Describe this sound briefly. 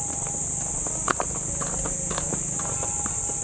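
Steady high-pitched chirring of insects, with a low rumble underneath.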